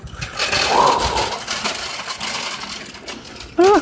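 Shopping cart pushed across rough asphalt, its wheels and wire basket rattling.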